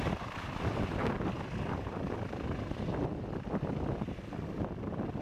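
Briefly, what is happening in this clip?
Eurocopter EC135 P2 helicopter's twin turboshaft engines and rotors: gusty, uneven rotor noise as it comes in low and lands.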